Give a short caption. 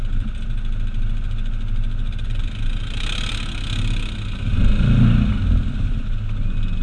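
Off-road vehicle engine running steadily at low revs.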